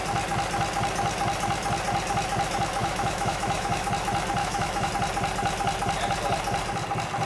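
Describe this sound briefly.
Gardner 3LW three-cylinder marine diesel running steadily with an even, rapid beat and a steady high note over it.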